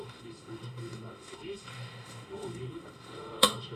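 A metal spoon stirring minced meat mixed with grated zucchini in an enamel bowl, soft and faint. About three and a half seconds in, the spoon gives a single sharp clink against the bowl.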